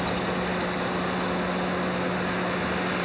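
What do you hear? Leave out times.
Steady hum of an idling vehicle over a broad, even rushing noise.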